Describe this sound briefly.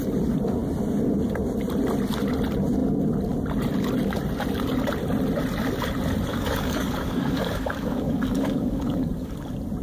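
Water sloshing and splashing as two Norwegian Elkhounds wade and swim through a shallow pond, with a steady rumble of wind on the microphone.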